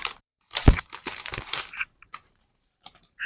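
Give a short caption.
A chip bag rustling and crinkling as hands reach in and pull chips out.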